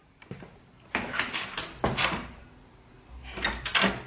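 Interior door being opened with a newly fitted lever handle: the latch clicks and the door knocks a few times, about a second in, at two seconds and again near the end. The new handle replaces one whose internal spring had broken, and its latch now works freely.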